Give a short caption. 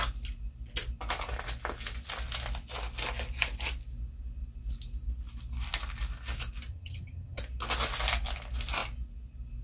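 Foil candy packet crinkling and rustling close to the microphone, in several bursts with short pauses between.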